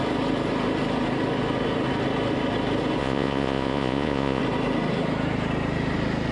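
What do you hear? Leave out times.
Poulan PXT12538 lawn tractor's 12.5 hp engine running steadily as the tractor drives along pavement.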